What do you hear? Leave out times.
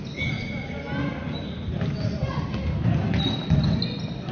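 Basketball game in a large indoor hall: the ball bouncing on the hardwood court, with players' and onlookers' voices echoing around it.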